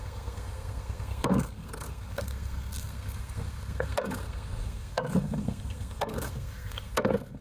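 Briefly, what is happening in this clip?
A large steel cleaver chopping firm raw green mangoes on a wooden chopping board.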